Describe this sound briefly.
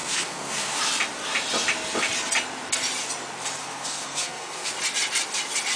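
Repeated scraping of a metal spatula over a large round metal griddle, loosening a thin jianbing crepe from the plate.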